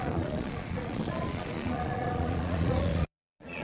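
Street bike race ambience: a bunch of racing cyclists passes close by over steady crowd noise, with a public-address voice in the background. The sound drops out for a moment near the end.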